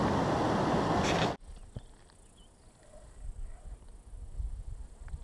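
Steady loud rushing noise that cuts off abruptly about one and a half seconds in, giving way to quiet outdoor ambience. In the quiet part there is a faint high insect-like hum and low thumps that get louder near the end.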